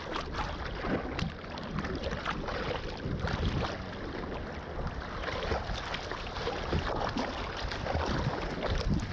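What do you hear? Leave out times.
Choppy sea water sloshing and splashing right at the microphone, which sits at the waterline, with wind buffeting the microphone; irregular small splashes all the way through.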